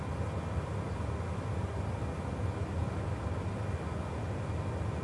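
Steady low hum and rush of the Airbus A320 flight deck's air-conditioning and ventilation, unchanging, with no key presses.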